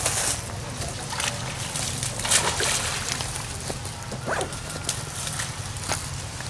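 Pond water splashing and sloshing as macaques swim and play in it, with a few short, sharper splashes about two and a half and four and a half seconds in, over a steady low rumble.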